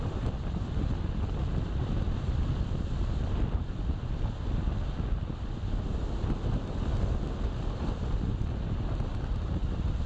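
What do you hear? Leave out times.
Steady, loud wind noise buffeting the microphone of a camera on a moving motorcycle, with the rush of the ride under it.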